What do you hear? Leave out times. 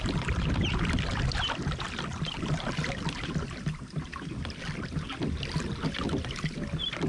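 Water splashing and lapping against a plastic kayak's hull as the kayak moves across a pond, with many small irregular splashes and knocks.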